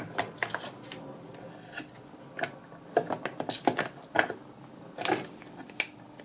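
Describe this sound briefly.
Stacked round circuit boards of a vintage Honeywell three-axis reference system clicking and knocking against each other and their metal standoffs as they are handled and fanned apart by hand. The clicks are irregular, with a few louder knocks, over a faint steady hum.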